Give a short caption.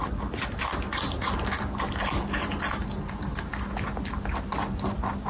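A lop-eared rabbit biting and chewing a raw whole cucumber: a quiet, steady run of small wet crunches.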